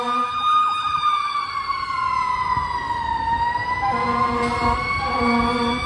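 Fire truck siren wailing, its pitch sliding slowly down and then back up. Near the end it is joined by two short blasts of a lower-pitched horn.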